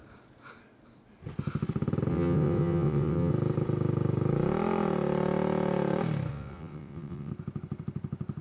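ATV engine revving hard under load as it climbs a rocky hill, starting about a second in. It eases off to a lower, pulsing run about six seconds in, then revs up again near the end.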